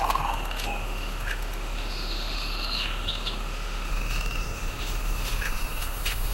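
Sandhill cranes giving their rolling, rattling territorial calls, a series of calls one after another.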